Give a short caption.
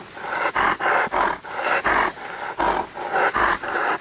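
Alaskan Malamutes panting close up.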